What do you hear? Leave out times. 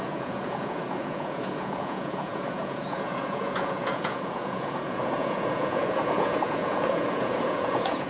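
Air-mix lottery ball machines blowing numbered plastic balls around inside clear cylinders.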